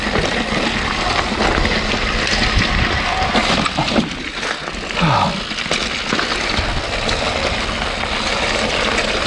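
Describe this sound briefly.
Full-suspension Orange Four mountain bike riding down a rough, rocky trail: continuous tyre noise over stones with frequent knocks and rattles as the bike hits rocks and drainage ditches.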